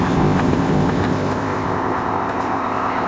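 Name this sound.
train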